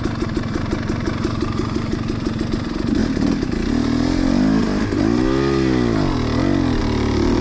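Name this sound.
dirt bike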